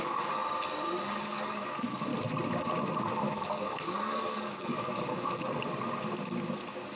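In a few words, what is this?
scuba bubbles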